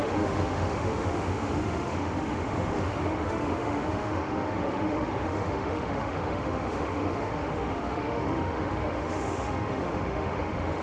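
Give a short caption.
MTR M-Train rolling along at speed, heard from inside the passenger car: a steady rumble of wheels on rail and traction equipment, with a constant low hum.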